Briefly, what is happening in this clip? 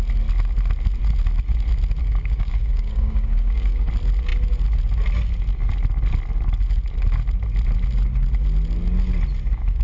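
An off-road 4x4's engine, heard from inside the cab, revving up and falling back again and again as it is driven hard along a rough dirt trail. Under it runs a heavy low rumble from the tyres and body on the rough trail surface.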